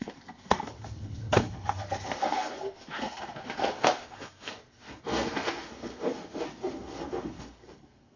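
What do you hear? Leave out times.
A sealed box of trading cards being opened by hand: scratchy rustling and scraping of cardboard and wrapping, broken by a few sharp clicks.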